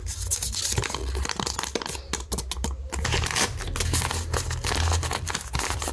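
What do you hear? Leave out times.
Paper blind bags being handled and torn open by hand: dense crinkling, rustling and ripping of paper.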